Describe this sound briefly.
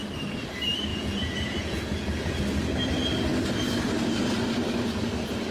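Loaded coal gondola cars of a freight train rolling past close by. Steel wheels run steadily on the rails, clicking over rail joints, with thin high wheel squeal coming and going.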